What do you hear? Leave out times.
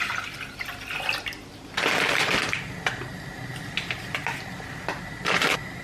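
Kitchen handling at a gas stove.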